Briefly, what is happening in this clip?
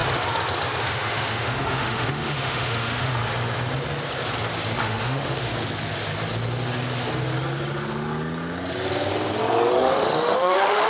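Lamborghini Gallardo LP560-4's V10 with a Larini exhaust idling with a steady low burble.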